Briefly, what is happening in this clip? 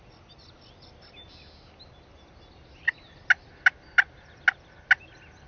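Turkey yelps: three runs of about seven short, evenly spaced yelps.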